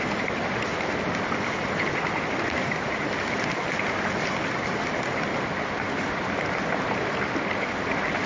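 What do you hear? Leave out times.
A river rushing steadily over rocks, mixed with food sizzling in a pan over a campfire.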